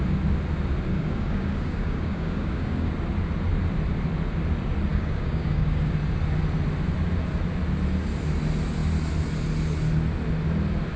Jungli City, Taoyuan County - Noise
Traffic Noise, Factory noise, Sony PCM D50+ Soundman OKM II